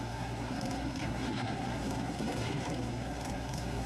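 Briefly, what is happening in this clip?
Cat 424 backhoe loader's diesel engine running steadily under load while the backhoe digs soil and swings to dump it, with several sharp metallic clanks from the bucket and arm.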